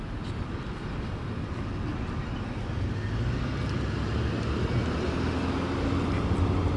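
Street traffic with a motor vehicle's engine running, the rumble growing louder about three seconds in.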